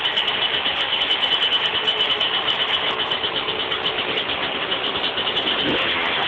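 2001 Yamaha YZ125's two-stroke single-cylinder engine running at idle with a fast, even pulsing; the revs rise briefly near the end.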